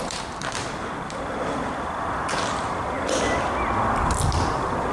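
Footsteps crunching over broken plaster and debris on a concrete floor: scattered short crunches and clicks, a couple of sharper cracks in the middle, and a brief low thump about four and a half seconds in.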